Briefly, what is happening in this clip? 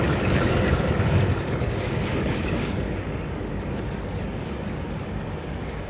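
A passenger train hauled out on its rails, with a Class 47 diesel locomotive at the rear, moves away, its rumble and wheel noise fading steadily.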